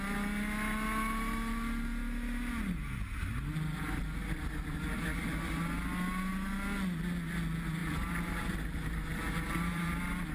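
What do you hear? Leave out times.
IAME X30 125cc two-stroke kart engine heard onboard at racing speed, its pitch climbing steadily as the kart accelerates and dropping sharply when it slows for corners.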